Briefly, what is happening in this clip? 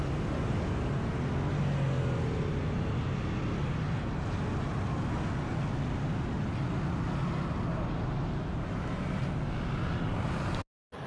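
Road traffic passing close by: cars and motorcycles on the road, with a heavy low rumble of engines and tyres.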